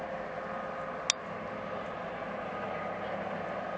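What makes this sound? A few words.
engine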